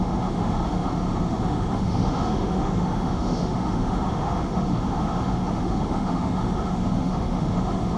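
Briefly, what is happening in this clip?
Steady, low rumbling soundscape from the show's live sound.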